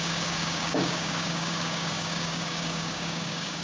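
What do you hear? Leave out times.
Butter and garlic sauce sizzling in a wok as liquid seasoning is added.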